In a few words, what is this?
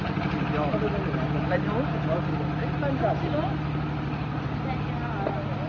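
vehicle engine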